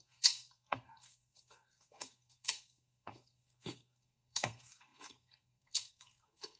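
Biting kernels off a cob of sweet corn and chewing, heard close up as a string of short, crisp crunches and clicks at an uneven pace, the loudest near the end.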